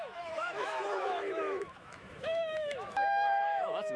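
Sideline players shouting and cheering, several voices overlapping, with a brief lull halfway through and one long held yell near the end.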